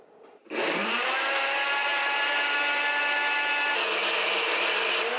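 NutriBullet blender motor starting about half a second in and running steadily with a whine, its pitch dropping about three and a half seconds in as it churns frozen banana, almond milk and cocoa into a thick ice-cream mixture.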